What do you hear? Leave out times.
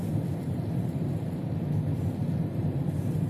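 A car driving on a snowy road, heard from inside the cabin: steady engine and tyre rumble.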